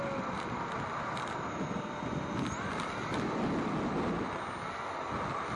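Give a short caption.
Electric 1/10 Xray T4 touring car heard from on board: a 13.5-turn stock brushless motor whining over loud tyre, drivetrain and wind noise, its pitch gliding up and down as the car speeds up and brakes through the corners.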